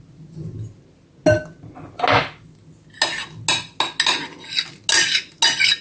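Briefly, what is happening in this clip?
Dishes and utensils clinking against a glass mixing bowl as small bowls are set down and a spoon is handled.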